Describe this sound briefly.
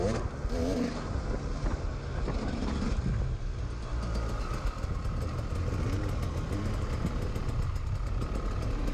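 KTM 300 two-stroke dirt bike engine riding a trail.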